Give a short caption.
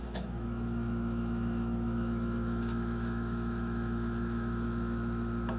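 Steady electrical hum of the ice-roll machine's refrigerated cold plate.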